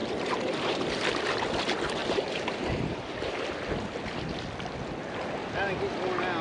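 Shallow surf washing and swirling around wading feet at the water's edge, with wind buffeting the microphone, most strongly about three and four seconds in.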